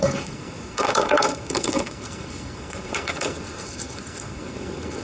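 Patch cables being unplugged from a Moog Subharmonicon's 3.5 mm patch jacks: a scatter of sharp plastic clicks and clatters, busiest about a second in, then a few lighter handling taps.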